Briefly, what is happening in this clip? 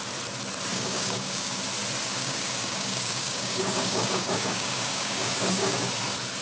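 Food frying: a continuous sizzling hiss with scattered crackles, over a steady hum.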